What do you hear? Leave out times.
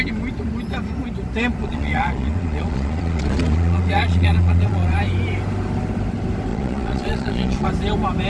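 A Mercedes-Benz 1218 truck's diesel engine running on the road, heard from inside the cab with tyre and road noise. Its low tone steps up and down in pitch several times as the engine speed changes.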